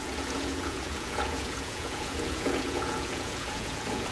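Heavy rain falling on a street, with rainwater running steadily along the gutter and pouring into a storm drain.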